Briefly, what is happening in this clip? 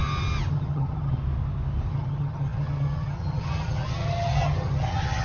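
The BetaFPV TWIG Mutant 4-inch FPV quadcopter's brushless motors and props whining while it flies hard on a 4S battery.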